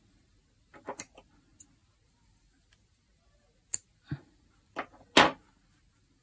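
Scattered soft clicks and taps of a crochet hook working through yarn, with long quiet gaps between them; the loudest few come about two-thirds through.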